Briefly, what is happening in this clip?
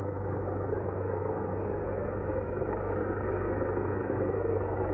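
Steady low engine drone.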